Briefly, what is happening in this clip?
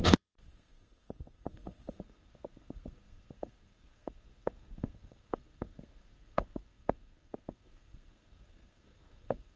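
Aquarium water gurgling.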